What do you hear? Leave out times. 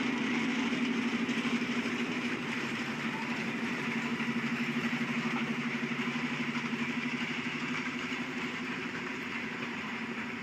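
An SM42 diesel shunting locomotive's engine runs steadily as the locomotive slowly hauls a train of passenger coaches past.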